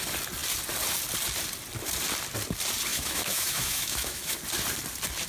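Footsteps through dry fallen leaves and brush: irregular crunching, rustling and small twig snaps as people push through undergrowth.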